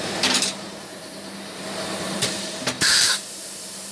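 PVC conduit pipe bending machine running with a steady hum. A short rush of noise comes just under half a second in, then a click and a louder half-second rush of noise a little past two and a half seconds in.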